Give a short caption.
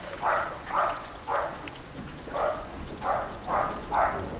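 Water pouring from a corrugated hose into a plastic rainwater barrel, splashing steadily on the water surface.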